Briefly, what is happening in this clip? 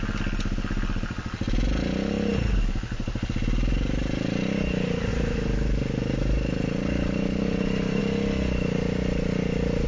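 Dirt bike engine pulling away and riding.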